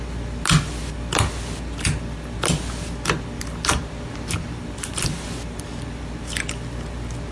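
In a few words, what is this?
slime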